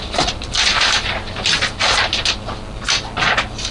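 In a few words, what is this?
handling objects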